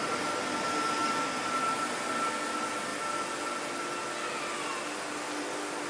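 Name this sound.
electric train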